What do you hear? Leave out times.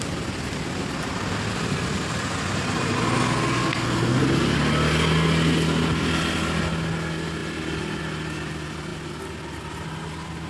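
Motor vehicle engine running out of view.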